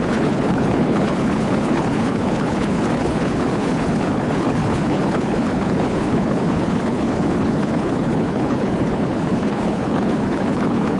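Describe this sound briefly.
A vehicle driving along a gravel road.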